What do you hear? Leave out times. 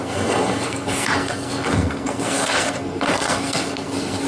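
Cardboard and plastic camera packaging being handled: scattered scrapes, taps and rustles as the camera body is worked out of its inner cardboard box and bubble wrap.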